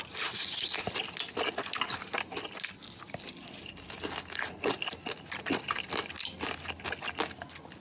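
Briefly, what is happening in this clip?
Close-miked biting, crunching and chewing of sauce-coated KFC crispy fried chicken wings: many short crisp crunches spread throughout.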